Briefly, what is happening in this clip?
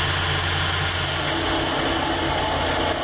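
Burr King 960-200 belt grinder running at full speed with a steady motor hum and belt hiss.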